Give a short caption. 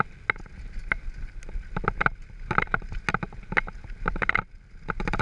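Mountain bike riding downhill on a rough dirt and stony trail: a steady low rumble of wind and tyres on the ground.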